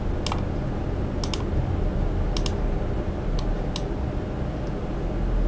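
Computer mouse left button clicking about five times, roughly a second apart, some heard as a quick double click, over a steady low background hum.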